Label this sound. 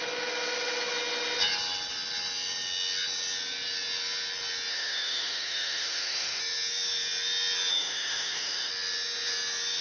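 table saw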